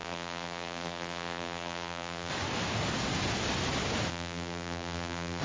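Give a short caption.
Sea surf with a steady rush of breaking waves and wind buffeting the microphone.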